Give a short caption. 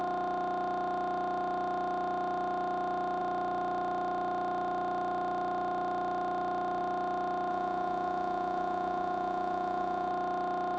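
A single steady tone with overtones, holding one pitch without any change.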